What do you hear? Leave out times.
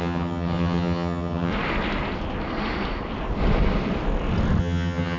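Wind buffeting the microphone on a moving bicycle: a steady rushing noise with a heavy low rumble that swells and falls in gusts.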